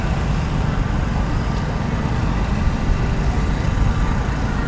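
Steady low outdoor rumble with no distinct event standing out.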